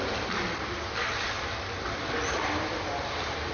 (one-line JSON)
{"title": "budapest, dandár gyógyfürdő, thermal bath", "date": "2010-02-12 18:40:00", "description": "inside a traditional hungarian thermal bath, some water splashes and conversations plus the hum from the heating\ninternational city scapes and social ambiences", "latitude": "47.48", "longitude": "19.07", "altitude": "105", "timezone": "Europe/Berlin"}